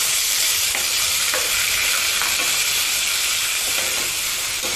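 Chopped tomatoes sizzling steadily in hot oil in a non-stick pan, freshly added to a tempering of curry leaves and asafoetida. A plastic ladle stirs them, knocking faintly against the pan a few times.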